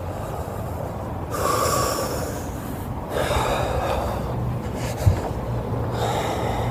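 A man breathing deeply and forcefully in a breathing exercise: three long, rushing breaths, with a single sharp click between the second and third.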